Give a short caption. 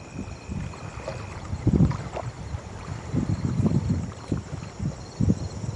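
Salt-marsh ambience: insects keep up a steady high shrill with a fast repeated chirping under it.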